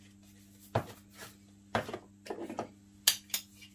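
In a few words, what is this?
spice jars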